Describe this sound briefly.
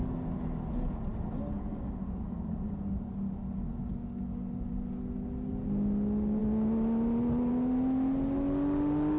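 Porsche 991.1 GT3's naturally aspirated flat-six engine heard from inside the cabin, pulling through the revs in long rising sweeps.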